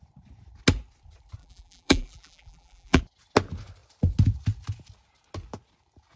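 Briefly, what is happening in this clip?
Axe splitting firewood logs on a chopping block.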